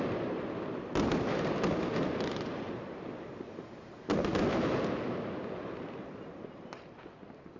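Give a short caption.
Professional fireworks display: very loud, dense barrages of exploding fireworks.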